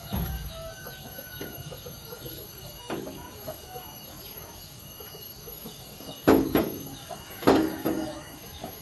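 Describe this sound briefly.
Chickens clucking: a handful of short, loud clucks spread through the stretch.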